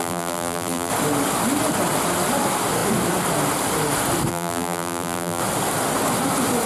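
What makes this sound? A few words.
ambient noise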